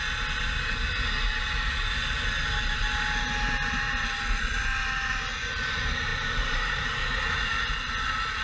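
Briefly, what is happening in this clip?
Zipline trolley pulleys running along the steel cable, with rushing wind on the microphone. The whine rises in pitch as the rider picks up speed and falls as the ride slows.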